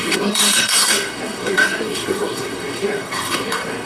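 Kitchen utensils clinking against dishes and containers at the counter: a few sharp metallic clinks with a brief ring, about half a second in, about a second in, near two seconds, and a small cluster near the end.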